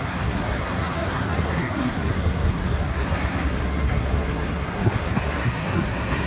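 City street traffic noise, with an old square-body Chevrolet Suburban driving slowly past, its engine rumbling low under the general traffic din.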